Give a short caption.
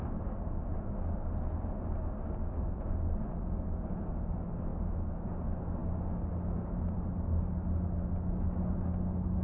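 Scania K124 360 coach's rear-mounted six-cylinder diesel engine running steadily at highway cruising speed, heard from the driver's cab as a steady low drone mixed with tyre and road noise.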